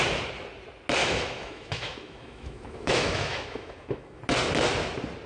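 Aerial fireworks bursting: five sharp bangs, the last two in quick succession, each fading away over about a second.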